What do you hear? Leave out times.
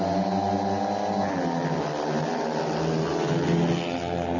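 Several speedway motorcycles, 500 cc single-cylinder methanol engines, at full throttle in a race. Their pitch rises and falls as the riders open and close the throttle.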